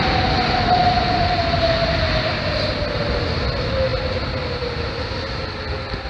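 Sapporo Namboku Line rubber-tyred subway train running and slowing, heard from inside the car: a steady rumble with a motor whine falling steadily in pitch as the train brakes into a station.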